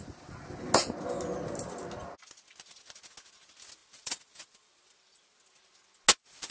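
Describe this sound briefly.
Spring-piston air rifle shots at paper targets.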